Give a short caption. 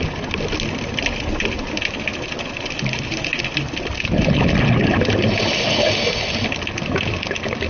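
Scuba diver breathing through a regulator underwater: a short hiss as each breath is drawn.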